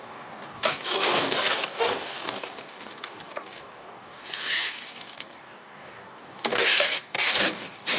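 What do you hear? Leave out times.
Steel shovel scraping and scooping gritty fill into a fence-post hole around a steel post, in irregular crunching bursts.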